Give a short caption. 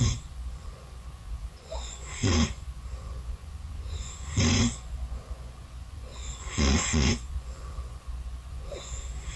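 A person asleep, snoring.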